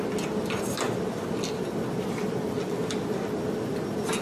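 Soft, irregular clicks and crinkles of plastic feeding-pump bags and their tubing being handled and hung on an IV pole hook, over a faint steady hum.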